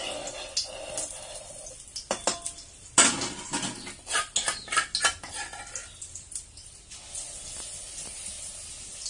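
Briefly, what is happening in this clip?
A metal ladle clinking and scraping against an iron wok while pitha batter fries in hot oil.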